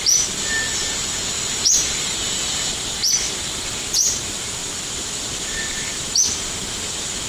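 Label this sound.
birds and insects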